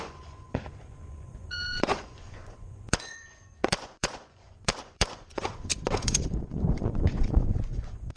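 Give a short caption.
Handgun shots fired in quick strings of two to six, string after string.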